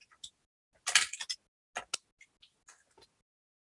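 Short rustles and taps from handling felt strips and glue dots on a craft table, a handful of brief sounds with the loudest cluster about a second in, then silence.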